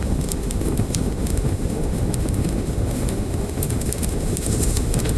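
Fire burning: a steady low roar of flames with scattered sharp crackles and pops.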